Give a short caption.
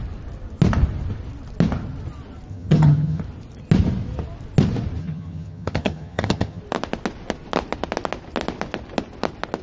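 Fireworks display.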